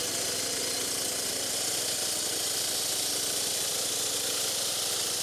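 Walk-behind concrete and asphalt saw running: its engine hums steadily under a constant high hiss.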